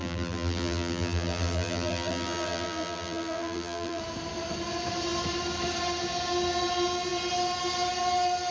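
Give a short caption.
Amtrak Northeast Regional passenger train rolling into the station: a heavy rumble with regular wheel clicks over the rails as the locomotive and cars pass.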